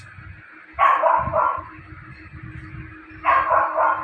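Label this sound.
puppy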